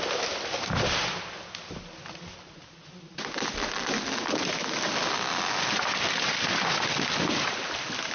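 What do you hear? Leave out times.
A single axe chop.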